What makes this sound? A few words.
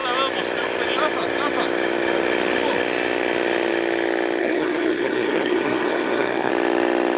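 RC truck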